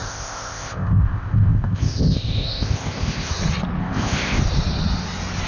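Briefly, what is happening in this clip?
Aerosol spray paint can hissing as black lines are sprayed onto a cinderblock wall, in five long bursts with short breaks between them; the hiss wavers up and down in pitch as the can moves. A low rumble runs underneath.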